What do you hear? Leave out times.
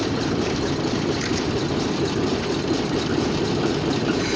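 An engine idling steadily, a constant rumble with no rhythm or change in speed.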